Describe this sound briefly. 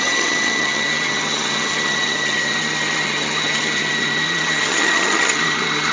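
Sanitaire S675 upright vacuum cleaner switched on with a click and spinning up to a steady high motor whine as it cleans carpet.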